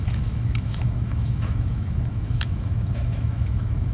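Steady low background hum, with a few faint clicks from the stone cast being handled, one a little sharper past the middle.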